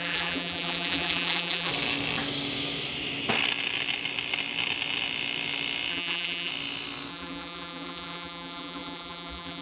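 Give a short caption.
An air-powered cut-off wheel whines as it cuts through a metal fuel rail, its pitch wavering and dipping under load.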